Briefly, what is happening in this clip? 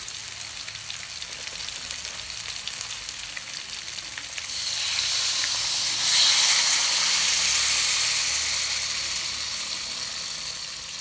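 Spice paste sizzling as it fries in a metal wok.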